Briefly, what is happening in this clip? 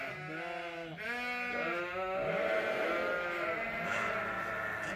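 A pen of Suffolk lambs, weaned the day before, bleating without pause, many voices overlapping into a constant chorus.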